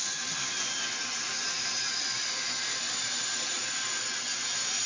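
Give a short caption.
Bandsaw running and cutting through a wooden board, a steady high whine throughout.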